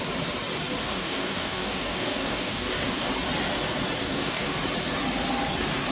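Multi-colour rotogravure printing press running, a steady mechanical noise of the machine as film moves through its rollers.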